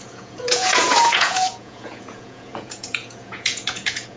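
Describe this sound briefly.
Computer keyboard typing and clicking in scattered, irregular taps.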